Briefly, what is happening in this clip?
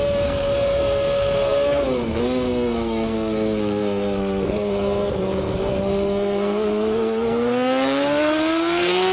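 Suzuki GSX-R1000 superbike's inline-four engine at racing speed, its pitch climbing under acceleration and dropping sharply several times at gear changes, with long swells and dips through the corners. A steady rush of wind runs underneath.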